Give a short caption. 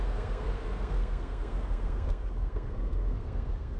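Wind buffeting a GoPro's microphone as a bicycle rolls along a paved trail: a steady low rumble with no pauses.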